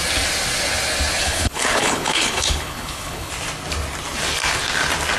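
Low kitchen room noise with a few light knocks and clicks from about one and a half seconds in.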